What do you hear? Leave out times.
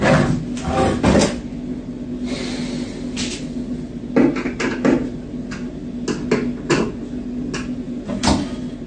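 Scattered plastic clicks and knocks as a flush plate is pressed onto a Geberit concealed cistern frame.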